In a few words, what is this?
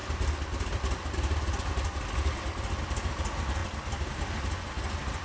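car engine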